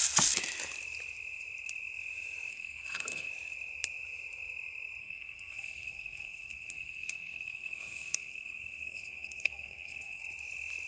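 Crickets calling in a steady high-pitched chorus, with occasional sharp clicks and a brief rustle about two and a half seconds in from twigs and dry leaves being handled around a small kindling fire.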